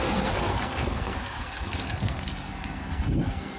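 Full-size SUV driving slowly away across pavement, its engine and tyres a low rumble that fades as it goes, with wind buffeting the microphone.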